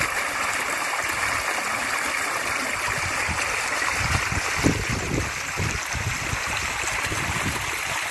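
Small stream of mountain runoff water running over stones in a narrow ditch: a steady rushing trickle, with a few low rumbles near the middle.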